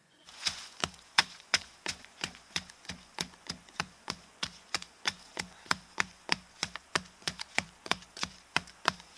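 A handheld tool striking repeatedly into the soil at the foot of an upright bamboo post, a steady run of sharp chopping blows with a dull thud, about three a second. It starts about half a second in and stops abruptly at the end.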